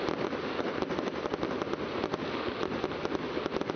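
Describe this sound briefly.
Fireworks display in full barrage.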